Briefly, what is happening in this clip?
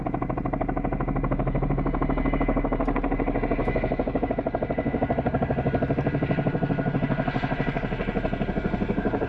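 Boeing CH-47 Chinook tandem-rotor helicopter flying low on approach: the rapid beat of its two rotors with the sound of its twin turboshaft engines.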